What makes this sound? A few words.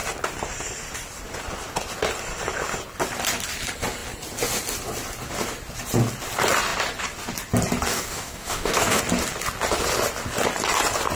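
paper rustling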